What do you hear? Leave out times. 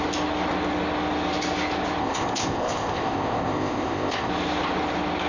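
A stationary Setsugekka diesel railcar heard from inside the cab: a steady hum, with a few sharp clicks and knocks.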